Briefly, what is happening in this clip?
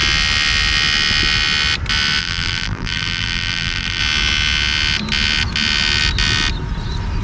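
Battery-powered backpack electrofishing unit buzzing steadily while current is sent into the water through the rod to stun fish.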